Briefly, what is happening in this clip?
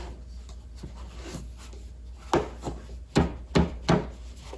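A metal loaf tin knocking and clattering on a wooden tray as a baked cake is turned out of it: a dozen or so sharp knocks in irregular bunches, with soft rubbing of a cloth towel in between.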